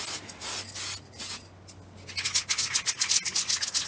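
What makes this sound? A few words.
hand rubbing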